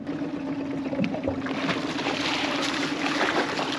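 Hooked barracuda thrashing and splashing at the surface beside a small aluminium boat, the crackling splashes building over the second half. Under it, a steady hum from the boat's motor.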